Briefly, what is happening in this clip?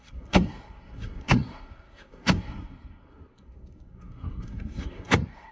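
An axe's poll hammering a plastic felling wedge into the back cut of a pine to wedge the tree over.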